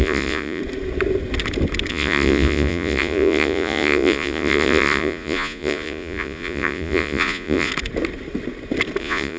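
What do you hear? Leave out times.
Mountain bike descending a rough, bumpy dirt trail at speed: a steady stream of rattles and knocks from the frame, chain and components over roots and bumps, with tyres rolling on dirt and leaves and wind rumbling on the camera microphone.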